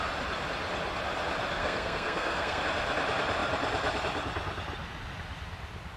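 Rake of open freight wagons rolling past on the rails, a steady wheel-on-rail noise that fades away from about four seconds in as the last wagons pass.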